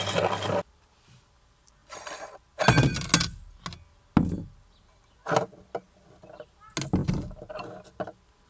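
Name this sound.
meat grinder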